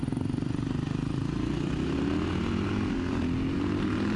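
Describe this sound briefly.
Dual sport motorcycle engine running close to the microphone as the bike pulls away and rides off. Its pitch rises several times as it accelerates through the gears.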